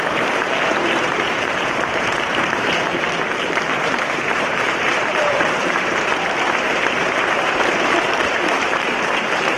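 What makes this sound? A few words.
applause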